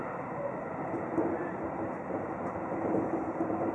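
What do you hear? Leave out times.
Seibu 2000 series electric train running, heard from the driver's cab.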